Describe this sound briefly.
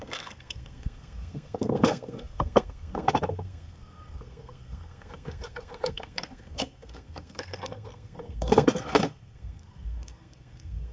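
Oyster shells clinking and scraping against each other and against a kitchen knife as raw oysters are pried open and handled. Irregular sharp clicks and short scrapes.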